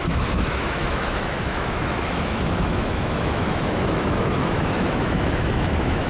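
Wind buffeting the microphone over the steady wash of ocean surf against rocks.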